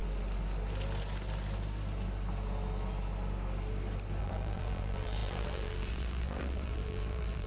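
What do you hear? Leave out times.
Hitachi hydraulic excavator running steadily, heard from the cab, with a thin steady whine over the engine.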